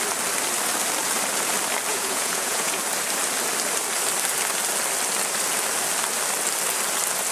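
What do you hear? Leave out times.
Tropical downpour: heavy rain falling steadily on forest foliage, a dense even hiss with a fine patter of drops.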